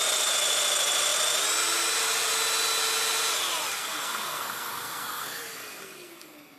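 Festool Domino XL DF 700 joiner running at full speed during a mortise cut in the end of a wooden handrail, with a Festool CT36 dust extractor drawing through its hose. About halfway through it is switched off, and the motor noise winds down, falling steadily in pitch over a few seconds. A sharp click comes near the end.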